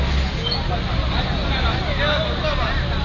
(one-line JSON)
{"title": "Yumin St., North Dist., Tainan City - In the Market", "date": "2017-02-18 10:45:00", "description": "Outdoor market, Traffic sound, Sellers selling sound", "latitude": "23.00", "longitude": "120.20", "altitude": "14", "timezone": "Asia/Taipei"}